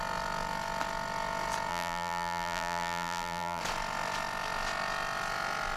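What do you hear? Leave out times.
Portable 12-volt tyre-inflator air compressor starting up and running steadily with a motor whine, pumping air into a freshly plugged tyre.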